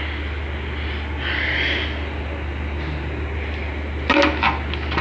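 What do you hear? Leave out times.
A dog barking.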